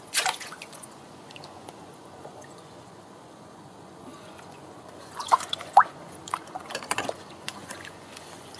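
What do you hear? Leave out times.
Gloved hands splashing and rummaging in shallow brook water, pulling out debris that blocks the flow under pipes.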